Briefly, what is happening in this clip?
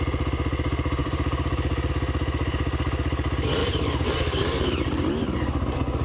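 Trail motorcycle engine running loud.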